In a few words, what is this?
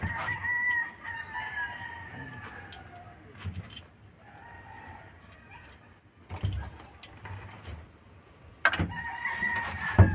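rooster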